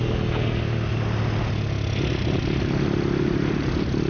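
Honda CT70 mini bike with a YX 140cc single-cylinder four-stroke engine running under way while being ridden; its note shifts higher about halfway through.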